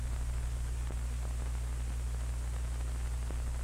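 Steady low hum and hiss of a 16mm film soundtrack between narrated passages, with a couple of faint clicks.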